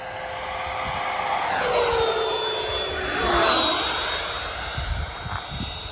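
Whine of Freewing electric ducted-fan RC jets on a fast pass. It swells and slides down in pitch as they go by, loudest about three seconds in.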